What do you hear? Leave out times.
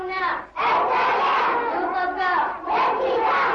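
A group of young children shouting a chant together, in about four short phrases with brief pauses between them.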